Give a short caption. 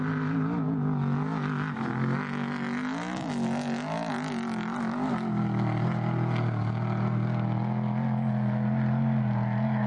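Off-road race vehicle engines running hard at high revs, the pitch dipping and climbing again and again with throttle lifts and gear changes, across a few back-to-back passes.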